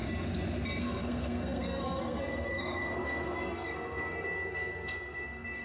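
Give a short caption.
Metra MP36 diesel locomotive running light past the listener.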